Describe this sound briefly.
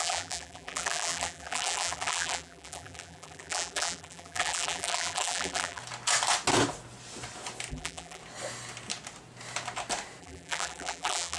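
Type A speed cube (a 3x3 puzzle) being turned fast in a timed speedsolve: runs of rapid plastic clicking and clacking broken by short pauses. A low thump comes as the solve starts and another as it ends.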